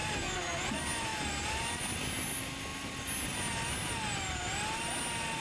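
Electric hand drill boring a hole in a round plate under load, its motor whine wavering up and down in pitch as the bit bites and eases.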